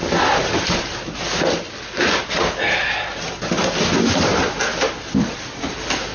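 Cardboard shipping box and packed metal roof-rack parts being handled: rustling and scraping of cardboard with repeated knocks and thuds as the pieces are shifted and the long box is lifted.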